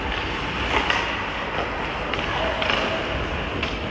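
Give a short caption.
Ice hockey play: skate blades scraping on the ice with several sharp clacks of sticks and puck.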